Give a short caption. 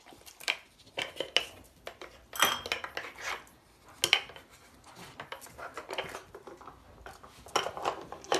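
A Staffordshire bull terrier puppy nosing and pawing at a Trixie Flip&Fun plastic puzzle toy: irregular plastic clicks and clacks as its lids and cones are pushed, lifted and knocked back down.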